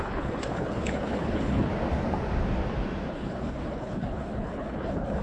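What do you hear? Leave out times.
Road traffic crossing a concrete bridge: steady tyre and engine noise.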